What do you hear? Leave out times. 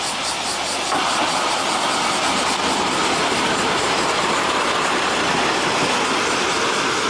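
Hojo Railway Flower 2000 diesel railcar pulling in.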